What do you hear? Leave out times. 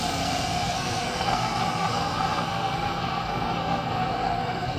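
Steady road noise inside a moving car at about 34 mph: a low engine and drivetrain hum under tyre rumble.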